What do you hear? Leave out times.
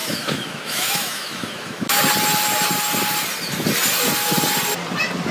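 Pine wood blocks knocking together as they are set and pushed into place by hand.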